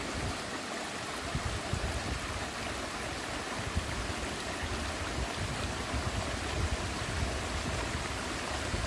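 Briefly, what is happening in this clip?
Small woodland stream of rainwater running steadily over rocks and leaf litter, a continuous rushing and trickling.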